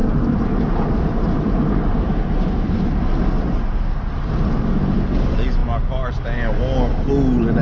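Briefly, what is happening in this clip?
Car driving at about 40 mph, heard from inside the cabin: a steady engine drone with road and wind noise.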